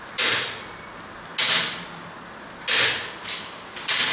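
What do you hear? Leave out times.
Large tower clock movement ticking.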